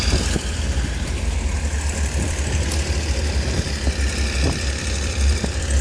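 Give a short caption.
Vehicle engine heard from inside the cab, running with a steady low hum while stationary.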